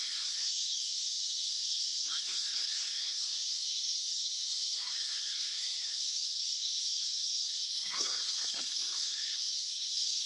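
Steady high-pitched insect chorus buzzing without a break, with a few brief rustling or handling sounds near the end.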